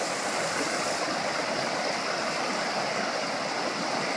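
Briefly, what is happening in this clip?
Water pouring over a low concrete weir and churning in the river below.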